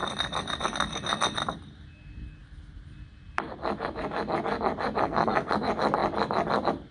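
Stone pestle ground back and forth in a cement imitation stone cobek, a gritty scraping of quick, repeated strokes; the cement mortar is the one that crumbles and turns sandy with use. After a short pause, the same scraping in a natural volcanic-stone cobek for about three seconds.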